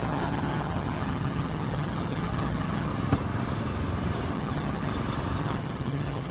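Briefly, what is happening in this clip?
Small petrol engine of a street sugarcane juice press running steadily, driving the steel rollers as cane stalks are fed through and crushed.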